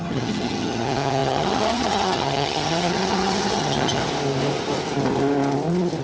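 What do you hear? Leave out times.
Rally cars at speed on a gravel stage. First, a car passes close with its engine held at a steady high note.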